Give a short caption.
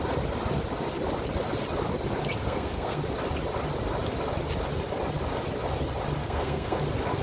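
Wind buffeting the microphone aboard a small fishing boat.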